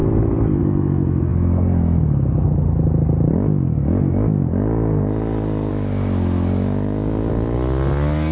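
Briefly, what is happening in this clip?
Honda CRF250X single-cylinder four-stroke dirt bike engine running at a fairly steady pitch under the rider.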